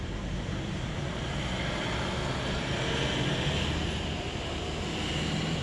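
A broad outdoor rushing noise with a low rumble, swelling to its loudest around the middle and easing again.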